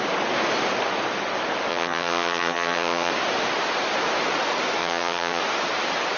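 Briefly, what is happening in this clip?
Surf breaking and washing up a flat sandy beach: a steady rushing of waves that swells and eases gently.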